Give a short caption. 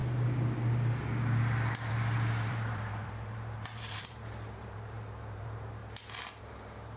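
Arc welding.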